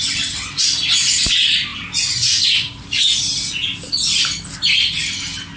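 Pet parrots squawking and chirping in short, harsh, high calls, one or two a second.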